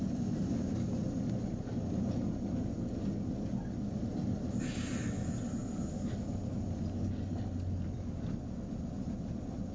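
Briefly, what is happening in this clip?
BTH-built diesel locomotive's engine running with a steady drone, heard from its cab.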